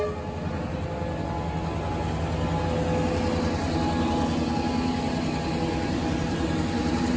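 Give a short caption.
A train running past.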